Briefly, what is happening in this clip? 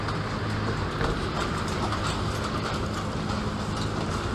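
Steady low hum and rumble, with a few sharp metallic knocks from climbing a steel scaffold staircase.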